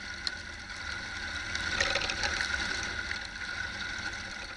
Utena, Lithuania, dried leaves - dried leaves in wind
contact microphone attached to the young oak tree - listen how vibration from dried leaves in wind comes through the branches